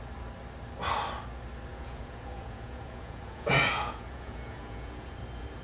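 A man's sharp, forceful breaths out, each timed with a repetition of a dumbbell core exercise: one about half a second in and a louder one near three and a half seconds in.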